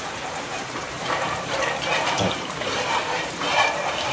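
Soft, irregular splashing and dripping of water in a plastic basin as hands rub and pluck a scalded duck.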